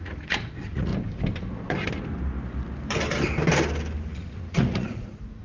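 Objects being handled on a kitchen counter: a string of light clicks and knocks, a rustling stretch in the middle, and a thump near the end, over a low steady hum.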